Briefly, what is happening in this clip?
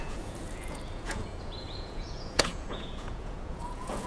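Knife work on a wooden cutting board while slicing raw beef thin: about six sharp, irregularly spaced knocks of the steel blade against the board.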